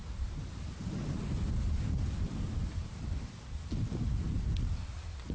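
Wind buffeting an outdoor microphone: an uneven low rumble that rises and falls in gusts.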